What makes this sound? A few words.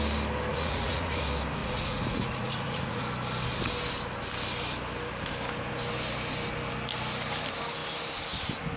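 spray can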